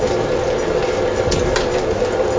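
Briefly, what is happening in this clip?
Hot water poured from a ladle, splashing over a bone-in chicken thigh in a perforated wok strainer and draining into the wok below. This scalds the skin side to tighten it for crisp frying. A steady background hum runs underneath, with a few light metal clinks.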